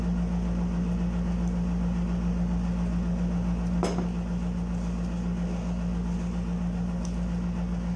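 A steady low mechanical hum, with a single sharp click about three and a half seconds in.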